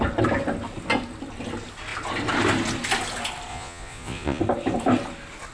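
Irregular knocks, clicks and rubbing from a hand working the drum and rubber door seal of a front-loading washing machine.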